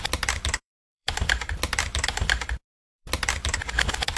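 Computer keyboard typing in rapid bursts of clicks, each about a second and a half long, with dead-silent gaps between. The first burst ends almost a second in, another runs through the middle, and a third starts about three seconds in.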